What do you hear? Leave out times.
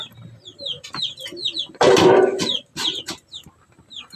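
Chickens clucking.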